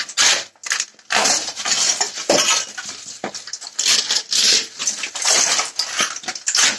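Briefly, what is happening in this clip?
Glued-on expanded polystyrene insulation, cut into strips together with its reinforcing mesh and filler coat, being levered off a wall with the blade of an old hand saw. It makes continuous irregular scraping, crunching and cracking as the foam and plaster tear away, with a few brief pauses.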